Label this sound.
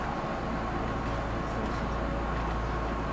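train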